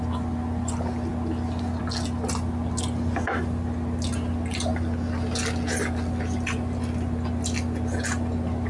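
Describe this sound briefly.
Close-miked eating by hand: fingers picking at rice in a bowl, chewing and small wet mouth clicks, with a few sharper clicks scattered through. A steady low hum runs underneath.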